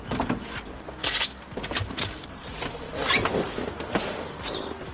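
Clothing rustling and scuffing knocks as a person climbs into a van's driver seat, in several short irregular bursts.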